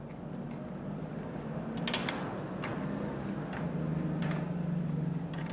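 Scattered sharp metallic clicks and clinks as a nut and washer are worked onto a swing bolt of a cable blowing machine's chain pusher unit, over a steady low hum.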